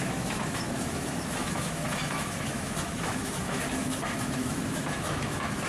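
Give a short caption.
Railway coaches passing close by, with a steady rumble and the wheels clicking over rail joints.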